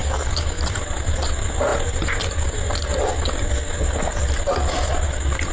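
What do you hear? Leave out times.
Close-up eating sounds.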